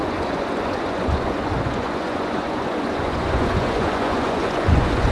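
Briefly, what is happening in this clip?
Wind buffeting the microphone in gusts.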